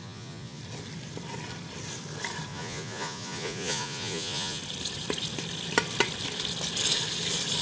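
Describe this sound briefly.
Masala frying in hot oil in an aluminium pressure cooker, sizzling as it is stirred and scraped with a plastic spatula.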